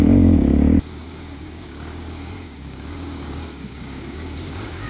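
Dirt bike engine running loud and close for about the first second, then dropping suddenly to a much quieter, steady engine drone.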